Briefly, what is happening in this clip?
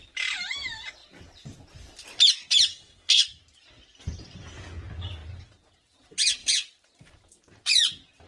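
Indian ringneck parakeet squawking and chirping in short harsh calls, with some wing flapping.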